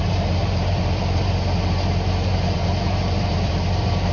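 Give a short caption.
Tractor-driven multicrop thresher running steadily as wheat is fed through it: a constant, even low engine-and-machine hum.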